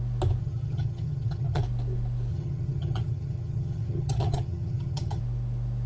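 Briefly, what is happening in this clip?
Computer keyboard typing: scattered, irregular key clicks with pauses between short runs, over a steady low hum.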